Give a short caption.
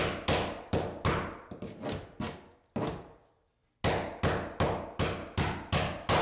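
Hammer pounding ring shank nails down flush into a plywood subfloor, which also renails the subfloor.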